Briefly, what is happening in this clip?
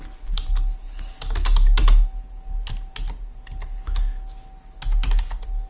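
Computer keyboard typing: irregular keystrokes typing out a short line of figures, with several heavier low thuds among them.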